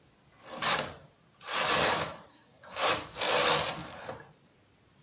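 Domestic knitting machine carriage pushed across the metal needle bed and back, knitting two rows: a loud mechanical rattle on each pass, about a second and a half each, the two passes coming a little under a second apart.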